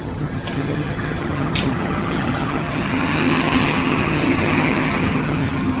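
Street traffic: a motor vehicle's engine and tyres swell as it passes by, over a low rumble of wind on the microphone.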